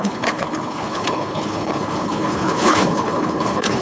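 Fabric rustling and scraping as a hand-held camera brushes against berth curtains and clothing in the aisle of a sleeper bus, with a few sharp clicks, over a faint steady hum in the bus cabin.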